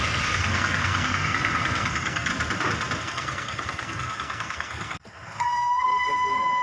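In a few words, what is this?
engine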